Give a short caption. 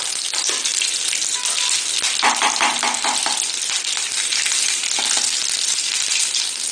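Curry leaves sizzling in a little hot oil with spluttered mustard seeds in a kadai: a steady frying hiss with many small crackles. This is the tempering (tadka) stage of cooking sambar.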